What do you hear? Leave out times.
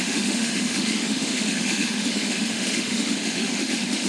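Freight train wagons rolling past on the rails: a steady, unbroken noise of steel wheels on track.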